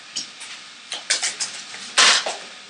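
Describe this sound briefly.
A deck of divination cards being shuffled by hand, the cards clicking and slapping against each other in several short flurries of rapid clicks.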